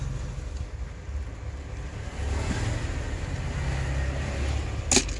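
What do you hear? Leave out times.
Low drone of motor-vehicle traffic running steadily in the background.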